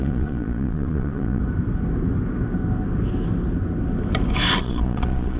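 Steady low wind rumble on the microphone, with a brief noisy scratch about four seconds in.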